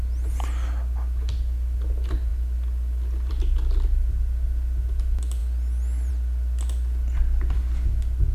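Scattered keystrokes on a computer keyboard and a few mouse clicks as a short word is typed into a web form, over a steady low electrical hum that is the loudest sound. The clicks come in two small clusters, about three and a half seconds in and near the end.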